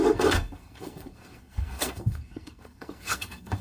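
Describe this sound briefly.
A cardboard box being opened by hand: tape and flaps tearing and scraping, with packaging rustling and scattered knocks.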